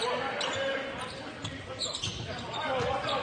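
Basketball game sound in a large hall: a ball being dribbled on the hardwood court, with faint voices from players and crowd echoing around it.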